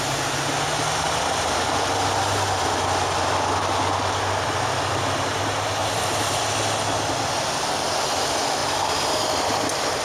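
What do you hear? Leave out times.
Steady road-traffic noise.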